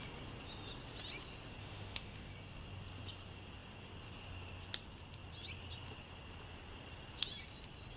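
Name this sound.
sparrow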